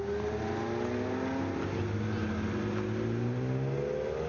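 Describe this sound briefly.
Ferrari V8 sports cars revving and accelerating hard one after another, each run a climbing engine pitch broken by quick upshifts.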